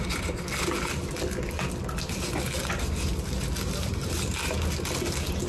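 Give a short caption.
Hands untying and opening a small cloth pouch: rustling and crinkling of the fabric, with scattered light clicks, as a metal padlock is taken out.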